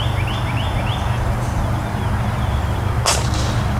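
A single sharp crack of a cricket bat striking the ball, a little over three seconds in. Before it, a bird repeats a short rising chirp about three times a second for the first second or so, over a steady low outdoor rumble.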